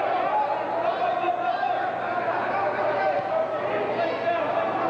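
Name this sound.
crowd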